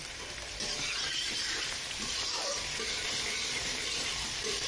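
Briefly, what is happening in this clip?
Diced potato, carrot and capsicum sizzling in hot oil in a steel wok.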